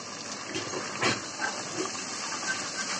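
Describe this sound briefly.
A luchi frying in hot oil in a kadai, a soft steady sizzle.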